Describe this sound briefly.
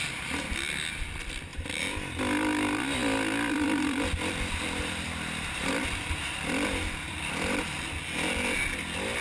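Motocross bike engine heard from a helmet camera, revving up hard and backing off again and again as the rider accelerates out of corners and up the track, with wind rumble on the microphone.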